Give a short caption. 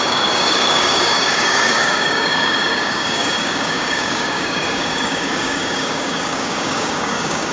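Housatonic Railroad freight train's wheels squealing on the rails.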